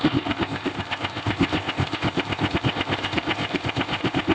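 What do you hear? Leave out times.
Small gasoline boat engine running loudly and steadily with a rapid, even firing beat, being test-run to condition it before going out to sea.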